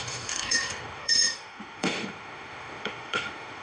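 Metal spoon clinking against a ceramic bowl of champorado as it is stirred and scooped: several ringing clinks in the first second and a half, a sharper knock about two seconds in, and a couple of lighter taps near the end.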